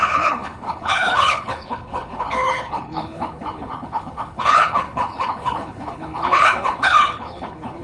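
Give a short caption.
Chickens clucking.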